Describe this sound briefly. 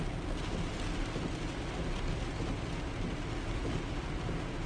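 Car driving in the rain, heard from inside the cabin: steady road and rain noise.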